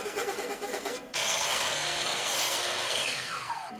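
Machine-like whirring noise that turns abruptly louder and harsher about a second in, and ends with a whine falling steadily in pitch.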